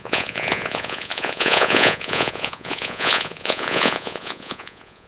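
A crinkly snack bag being handled and pulled open, with dense irregular crackling that dies away shortly before the end.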